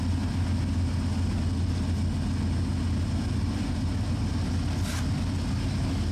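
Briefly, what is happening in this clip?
EL2 electric locomotive running along the track, heard from on board: a continuous low rumble and hum.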